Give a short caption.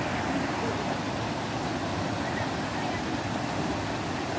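A small rocky stream running, a steady rush of water.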